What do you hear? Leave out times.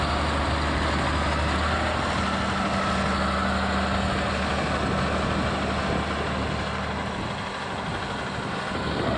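John Deere 6170R tractor's six-cylinder diesel engine running steadily at a low 1500 rpm under the load of ploughing.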